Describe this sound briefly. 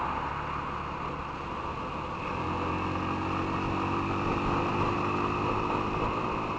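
Motorcycle riding at a steady cruising speed: the engine runs with wind and road noise.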